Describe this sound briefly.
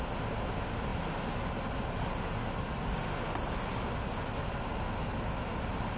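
Hurricane-force wind and wind-driven rain blowing steadily.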